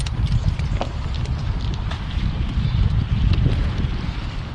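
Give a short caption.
Wind rumbling on the microphone, with scattered knocks and thumps of a large fish and a fish grip being handled on a plastic floating dock.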